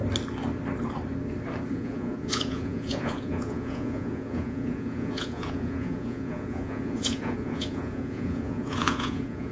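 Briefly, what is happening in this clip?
Crunchy baked edible clay being chewed.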